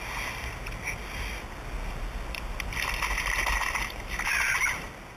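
Splashing water from a hooked bass at the surface, in two crackly bursts about two and a half seconds in and near the end, over wind rumbling on the microphone.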